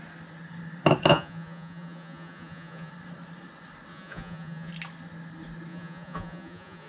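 Wooden spoon stirring thick, cornflour-thickened chicken corn soup in a pot, wet squishing and slopping, over a steady low hum. Two sharp knocks about a second in are the loudest sounds.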